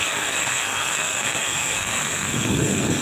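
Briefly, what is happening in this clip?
Handling clicks and knocks.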